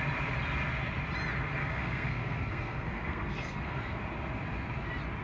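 Mixed flock of ring-billed and herring gulls calling, a steady chatter with a few sharper calls standing out, over a low rumble.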